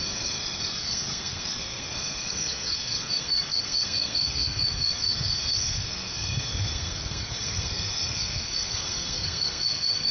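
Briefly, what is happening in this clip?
Insects chirping in a steady high chorus.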